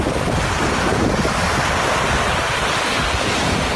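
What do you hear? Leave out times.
Small sea waves breaking and washing up a sandy beach in a steady hiss of surf.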